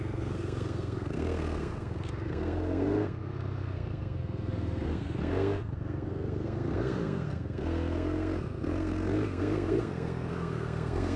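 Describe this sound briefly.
Dirt bike engine running hard on a trail.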